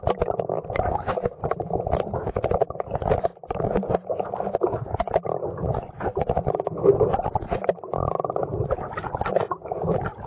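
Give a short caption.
Muffled rush of water with many small knocks and clicks, heard through a waterproof camera housing moving underwater.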